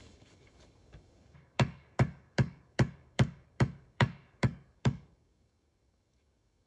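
Dry pine poles of a log shelter wall being knocked into place by hand: nine sharp wooden knocks, evenly spaced at about two and a half a second, starting about one and a half seconds in, after faint rustling of handled wood.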